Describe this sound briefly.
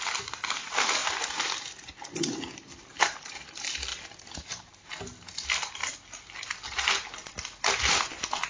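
Thin plastic courier mailer bag crinkling and rustling as it is handled, pulled at and torn open at one corner. The sound is a quiet, irregular crackling made of many small sharp crinkles.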